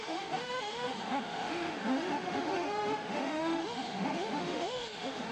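Several 1/8-scale nitro RC trucks and a buggy being driven, their small glow engines revving up and down in many overlapping rising and falling whines.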